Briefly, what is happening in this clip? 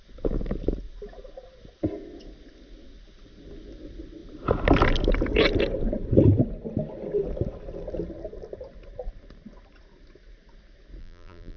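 Underwater gurgling and swishing picked up through a camera's waterproof housing on a swimming spearfisher, with scattered knocks against the housing.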